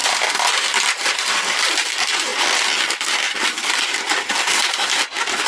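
Inflated latex twisting balloons rubbing against each other as they are squeezed and twisted by hand, a continuous dense rubbing full of small crackles.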